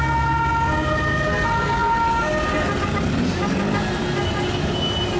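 Two-tone siren alternating between a lower and a higher note about every half second to a second, over the low rumble of small passing cars.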